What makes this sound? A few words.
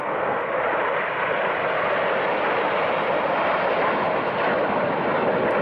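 jet aircraft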